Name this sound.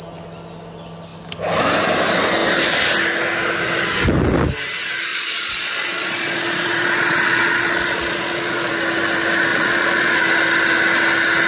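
hair dryer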